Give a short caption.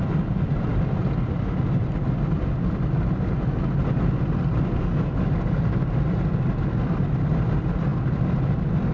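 Steady, loud rumble of a car driving on an asphalt road: engine and road noise.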